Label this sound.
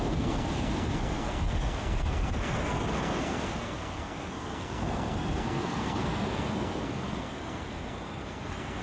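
ocean surf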